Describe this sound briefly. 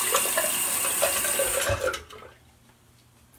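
Bathroom sink tap running, water splashing into the basin.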